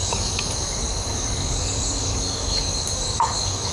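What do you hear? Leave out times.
Steady chorus of insects chirping, with the sharp taps of a knife on a wooden cutting board as green chillies and shallots are sliced.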